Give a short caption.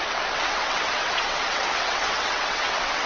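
Steady rain falling, an even hiss with scattered sharper drop ticks.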